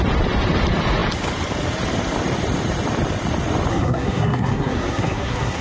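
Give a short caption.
Steady wind rushing over the microphone with the running of a small motorcycle engine underneath, as the bike rides along a narrow road.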